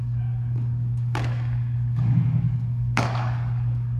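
Two sharp baseball impacts, about two seconds apart, each ringing out with a hall echo over a steady low hum.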